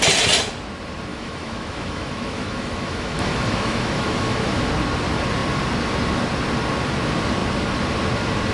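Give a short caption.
Steady background hum of the gym room.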